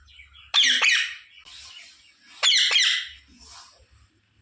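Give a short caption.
Rose-ringed parakeet calling.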